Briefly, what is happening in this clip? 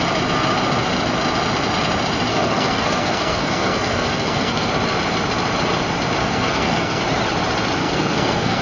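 A train running on the nearby tracks: a steady, even rumble that holds level throughout.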